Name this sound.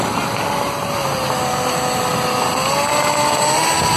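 electric motor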